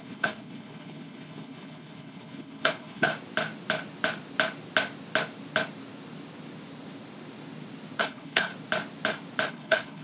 Pensione Popolo, Montreal, QC, Canada - Late night tap drip at Pensione Popolo
Just a tap dripping into the kitchen sink in Pensione Popolo's large suite.
1 January 2012, 23:30